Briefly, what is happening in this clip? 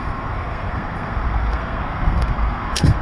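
A Redington fly reel being taken apart by hand, with its spool pulled out of the frame.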